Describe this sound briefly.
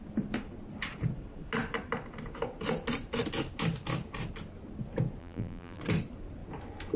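Irregular small clicks and taps of metal and plastic as the spring battery contacts of an Opus BT-C3100 charger are worked loose from its circuit board and housing, some clicks coming in quick runs.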